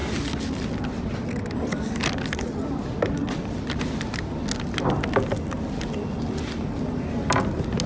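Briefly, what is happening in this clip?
Plastic fork cutting into soft French toast in a pleated paper cup, with crinkling of the paper and irregular sharp clicks and scrapes.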